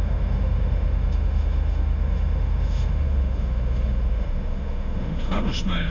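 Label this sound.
engine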